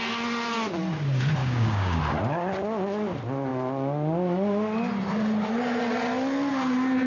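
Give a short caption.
Rally cars' engines at full throttle.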